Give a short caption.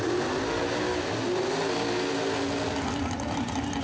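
Drag race car engine.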